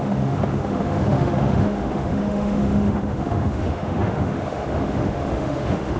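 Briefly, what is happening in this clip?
Airbus (Eurocopter) AS350 Écureuil turbine helicopter lifting off and climbing away: a steady high turbine whine over the beat of the main rotor.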